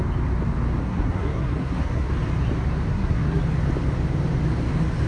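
Truck diesel engine idling: a steady low rumble with no change in pace.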